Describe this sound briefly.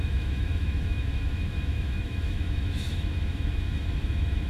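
Airbus A320 cabin noise in the climb after take-off: a steady low rumble of the engines and airflow with a few thin, steady high engine tones.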